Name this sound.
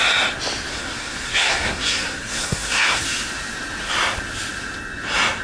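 breathing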